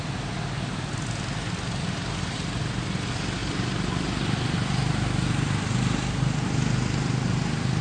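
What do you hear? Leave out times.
Steady low rumble under an even hiss.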